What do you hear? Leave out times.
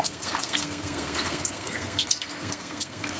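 Rain dripping and pattering on a wet concrete rooftop: many irregular sharp drops and ticks over a steady wash of water.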